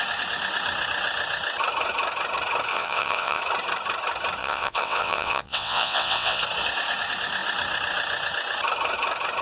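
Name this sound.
motor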